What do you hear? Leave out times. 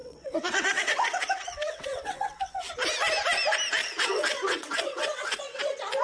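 A group of people laughing together, several voices at once.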